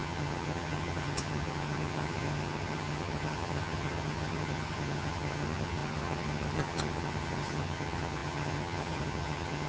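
Steady mechanical hum and hiss, like a room fan running, with a single sharp click about six and a half seconds in.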